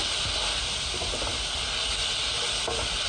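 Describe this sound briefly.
Sliced onions and green and red peppers sizzling steadily in hot oil in a pan, stirred with a wooden spatula that knocks and scrapes against the pan a few times.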